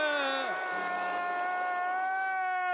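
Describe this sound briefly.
A man's long, drawn-out announcer's call of the boxer's name, held on one high note.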